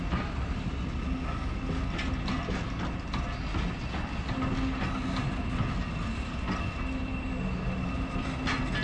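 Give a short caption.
A diesel-hauled passenger train rolls past: coach wheels clickety-clack over rail joints with scattered knocks, over the steady rumble and note of a Class 37 locomotive's English Electric V12 diesel.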